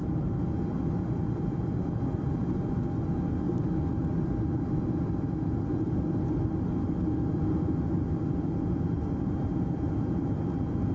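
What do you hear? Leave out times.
Steady in-flight cabin noise of a Boeing 747SP over the wing: a dense rumble of engines and airflow with a steady whine, on approach with the flaps extended.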